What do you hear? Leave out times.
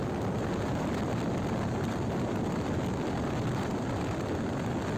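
Yamaha R15 V3's 155 cc single-cylinder engine running steadily in sixth gear at highway speed, around 100 to 113 km/h, mixed with loud wind rush on the microphone.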